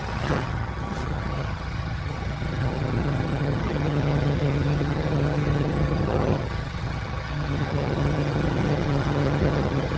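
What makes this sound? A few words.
motorcycle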